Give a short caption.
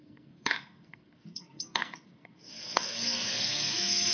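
A hammer driving a metal punch against a motorcycle clutch basket.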